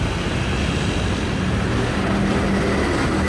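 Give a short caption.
City road traffic.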